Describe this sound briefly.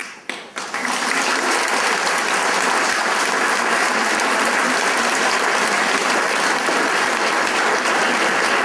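Audience applauding.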